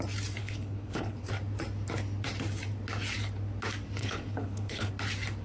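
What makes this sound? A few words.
spoon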